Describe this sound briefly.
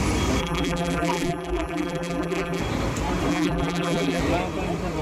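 Road traffic and idling vehicle engines with several people talking in the background.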